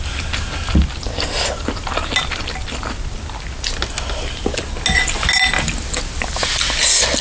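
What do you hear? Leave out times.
Close-up eating sounds.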